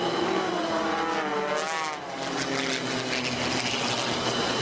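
A formation of single-engine propeller aerobatic planes passing low overhead, their engines droning. The pitch rises as they approach and drops as they go by, about two seconds in.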